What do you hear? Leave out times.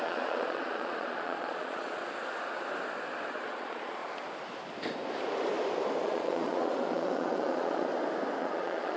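Gulf surf washing up the beach at the shoreline.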